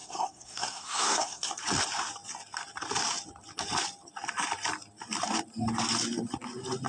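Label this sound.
cardboard scraps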